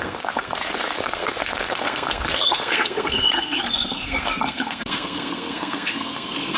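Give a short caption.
Spiced broth simmering in a wok over a wood fire: a steady patter of small pops and crackles.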